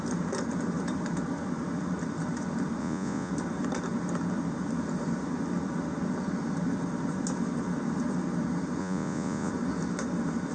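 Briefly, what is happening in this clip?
A steady machine hum runs throughout, with scattered sharp clicks and taps of hand tools on the diesel heater's metal fittings as a fastener is worked from one side.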